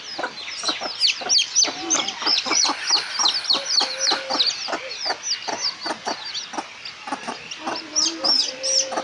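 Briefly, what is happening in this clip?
Domestic chicks peeping rapidly and without pause in a shrill, steady stream: the distress calling of a chick kept apart from its mother hen.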